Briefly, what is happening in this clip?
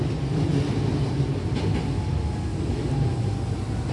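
Hankyu electric train running, heard from inside the carriage: a steady low rumble of wheels on rail with a few faint clicks, and a faint whine that slowly drops in pitch as the train slows.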